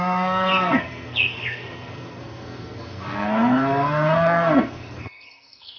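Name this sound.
cow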